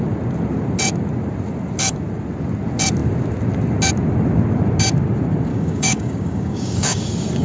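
A heat-damaged DJI Mini 2 drone beeping, a short beep about once a second, over steady low background noise.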